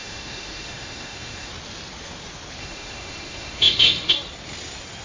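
Steady wind and road noise of a motorcycle under way, then three short, loud horn toots in quick succession about four seconds in.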